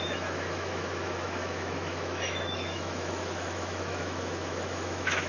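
Steady low drone of running dockside machinery, with a brief click about five seconds in.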